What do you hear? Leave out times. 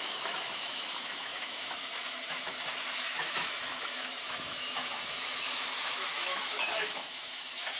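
Narrow-gauge Bagnall 2-4-0T steam tank locomotive standing with steam hissing, with a few sharp metallic clicks.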